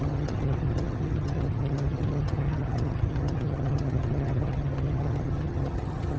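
Motorcycle on the move at steady speed: a steady low engine drone under a rush of wind and road noise, with faint regular ticks about twice a second.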